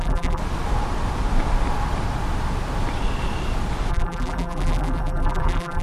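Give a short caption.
Steady low rumbling noise of wind on the microphone outdoors.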